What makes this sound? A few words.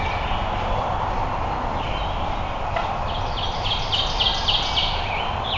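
turkey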